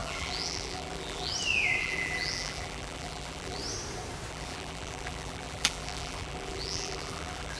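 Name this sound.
bird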